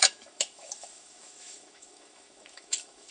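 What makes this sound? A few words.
chewing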